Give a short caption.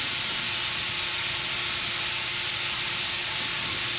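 Compressed air hissing steadily as it fills a large 20.8R38 tractor inner tube.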